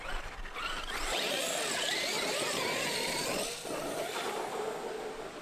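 Traxxas X-Maxx 8S RC monster truck driving hard: its brushless motor whines, rising and falling with the throttle, over the noise of the big tyres churning on dirt. Near the end it sprays through a muddy puddle and the sound fades as it pulls away.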